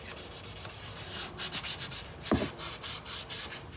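Sandpaper rubbed over a costume armor piece in quick, uneven strokes, with a single sharp knock about two and a half seconds in.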